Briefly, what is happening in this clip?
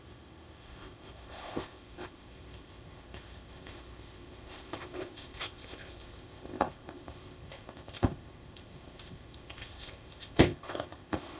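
A cardboard box being unpacked by hand: flaps and packing cardboard rustling, items set down and tossed aside with scattered knocks and thumps, and a folded mesh screen being handled.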